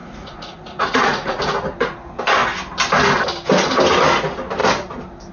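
Plastic rustling, knocking and clattering as the hard plastic body shell of a 1/8-scale RC car is lowered and pressed onto its chassis, a run of irregular knocks loudest about three and a half seconds in.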